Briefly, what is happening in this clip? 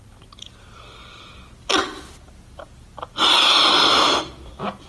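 Someone blowing up a rubber balloon by mouth.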